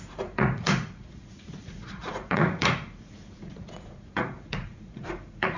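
Wooden game discs knocking and clicking against a wooden tabletop as they are picked up and turned over, in a series of light, separate knocks.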